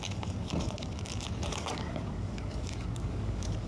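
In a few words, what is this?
plastic wrapper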